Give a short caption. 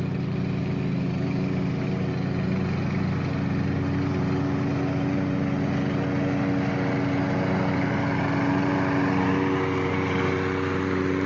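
Toro 22-inch AWD Recycler walk-behind lawn mower running steadily as it mows grass.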